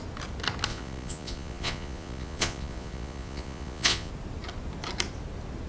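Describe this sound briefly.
Irregular small clicks and taps as cut-out circle-sector pieces are picked off and set against a display board one at a time, a few sharper clicks among them. A steady low room noise runs underneath.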